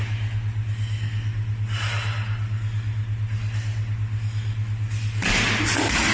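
A steady low hum, then about five seconds in a loud crash followed by a second thud as a person falls hard in a gym.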